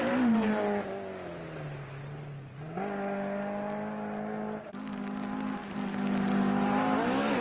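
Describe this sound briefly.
Rally cars driven hard on a gravel stage, engines revving high.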